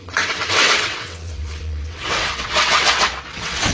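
Salt poured from a cardboard box into a measuring cup in two short spells, a dry granular hiss, with a light knock as the pouring starts.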